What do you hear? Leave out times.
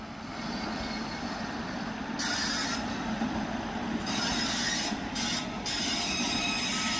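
Steady, loud rumble and rattle of train wheels on rail as an Indian Railways electric locomotive and its passenger coaches pass on the next track, with swells of rushing hiss as the coaches go by.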